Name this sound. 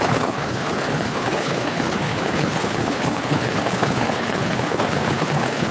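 rain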